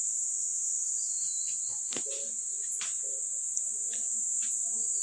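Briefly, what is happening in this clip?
Steady, high-pitched drone of insects shrilling without a break, with a few faint clicks and knocks.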